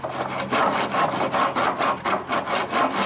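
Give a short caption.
Old keyhole saw cutting through a stick of dry, seasoned wood in rapid, even back-and-forth strokes.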